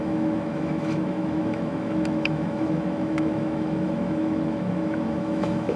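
Steady mechanical hum of the lab's ventilation, holding a few even tones at a constant level, with a few faint ticks near the middle.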